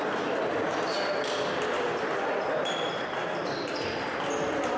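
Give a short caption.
Table tennis balls clicking off bats and tables at several tables at once, an irregular rapid patter of short pings in a large hall, with indistinct voices underneath.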